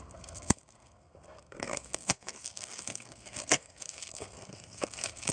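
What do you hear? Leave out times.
Thin plastic film wrapper being torn open and peeled off a cardboard tea box, crinkling and crackling in irregular bursts.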